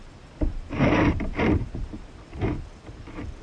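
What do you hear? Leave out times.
Kayak paddle strokes in the water.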